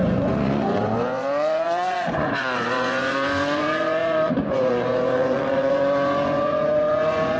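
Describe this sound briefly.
Two supercars launching flat out and accelerating hard.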